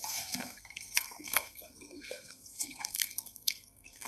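A person chewing a mouthful of soft flatbread (paratha) close to the microphone, giving quiet wet mouth clicks and sticky chewing sounds at irregular moments.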